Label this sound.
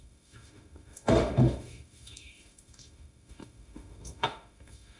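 spoon and pot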